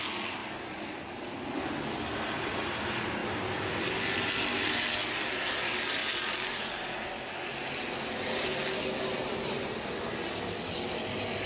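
Spec late model stock cars racing past in a pack, several engines running together. The sound swells to its loudest about four to six seconds in as the cars pass close by, then eases as they head down the track.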